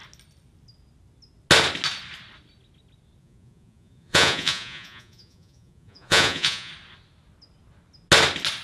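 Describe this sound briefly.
Rifle shots fired from the prone position at a target downrange.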